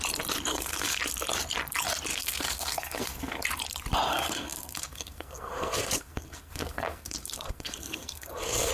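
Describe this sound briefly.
Close-miked chewing and biting of budae-jjigae (Korean army stew with sausage, ham, beans, noodles and green peppers), with crunchy bites and irregular clicking mouth sounds picked up by a condenser microphone.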